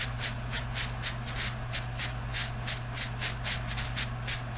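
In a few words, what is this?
firework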